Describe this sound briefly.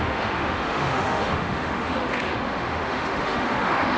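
Road traffic on a city street: a steady noise of cars going by.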